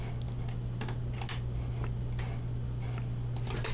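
A few scattered clicks of a computer keyboard and mouse over a steady low hum.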